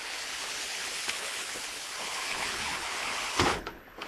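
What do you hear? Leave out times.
Large cardboard shipping box being pushed across a hard floor.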